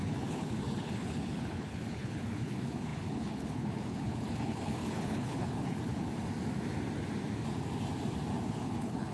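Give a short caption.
Steady roar of wind and rough surf on an open beach, with wind rushing on the microphone.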